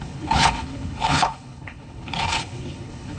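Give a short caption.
Kitchen knife dicing an onion on a bamboo cutting board.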